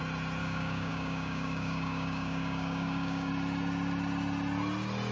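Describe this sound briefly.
A C4 Chevrolet Corvette's V8 held at high, steady revs during a burnout, under the hiss of the spinning rear tyre.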